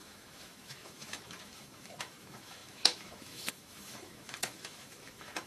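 Hands working open the knotted, tied neck of a snake shipping bag: scattered sharp clicks and light rustling, the loudest click about two and a half seconds in.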